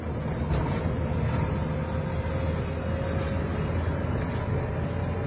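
Steady car engine and road rumble heard from inside the cabin of a moving car, with a strong low hum and a faint click about half a second in.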